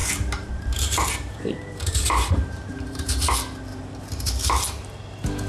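Kitchen knife slicing a peeled lotus root into thin rounds on a wooden cutting board, each stroke ending in a crisp knock of the blade on the board. The strongest strokes come about once a second, with lighter cuts between.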